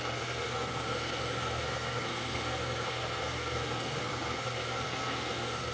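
Steady mechanical running noise with a low hum, starting abruptly and beginning to fade near the end.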